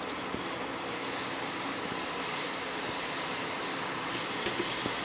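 Steady, even background hiss with two faint clicks, one just after the start and one about four and a half seconds in.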